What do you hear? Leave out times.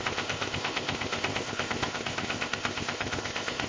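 Kubota engine driving an irrigation water pump, running steadily with a rapid, even chugging.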